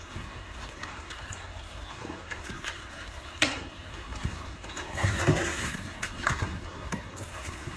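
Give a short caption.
A tap runs steadily into a plastic basin of water while hands swish and scrub cut breadfruit chunks, making frequent small splashes and knocks.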